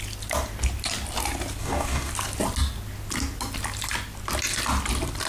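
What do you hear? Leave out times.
Clear, glossy slime squished and pressed by hand in a bowl: a steady run of small wet, sticky clicks and pops.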